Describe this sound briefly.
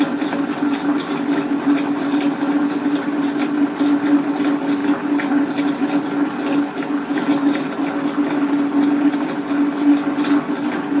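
A small motor running with a steady, unchanging hum over a faint hiss and scattered faint clicks.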